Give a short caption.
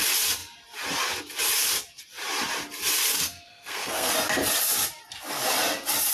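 Two-man pit saw ripping a log lengthwise on a raised trestle.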